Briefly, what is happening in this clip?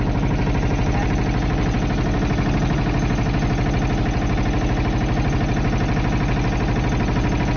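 Passenger boat's motor running loud and steady while under way, with no change in pitch.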